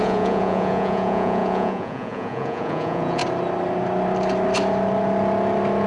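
Heavy military vehicle engine running with a steady droning whine. About two seconds in it drops, then climbs in pitch as it picks up revs. Two faint sharp cracks come about three and a half and nearly five seconds in.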